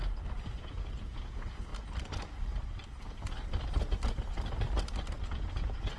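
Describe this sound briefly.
Downhill mountain bike descending a rough dirt and rock trail: tyres crunching over stones and the bike rattling and clattering over bumps, with a constant low wind rumble on the camera microphone.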